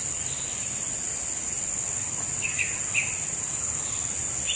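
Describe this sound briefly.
Steady high-pitched insect trilling, like crickets.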